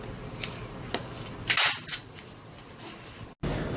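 A hand staple gun firing once with a sharp snap just under two seconds in, with a few fainter clicks around it, as staples are driven into the corners of a bed base.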